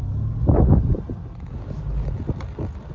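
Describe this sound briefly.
An open-top car driving slowly on a gravel dirt track: a steady low rumble of wind on the microphone, engine and tyres.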